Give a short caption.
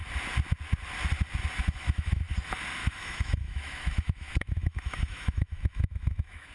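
Skis scraping and carving over hard-packed snow, with wind rushing over a helmet-mounted camera.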